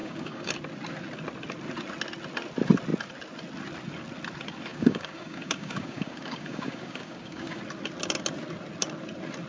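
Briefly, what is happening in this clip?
Racing wheelchair rolling on asphalt.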